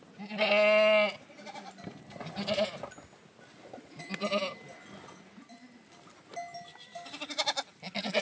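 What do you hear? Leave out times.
Goats and sheep bleating: about five separate calls.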